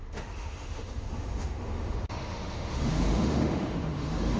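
Scania XT dump truck's diesel engine running, heard from inside the cab. About three seconds in it grows louder and its pitch rises and falls, as when the engine is revved.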